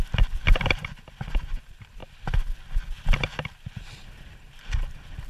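A hiker's footsteps crunching and scraping on snowy, rocky ground, with irregular sharp clicks.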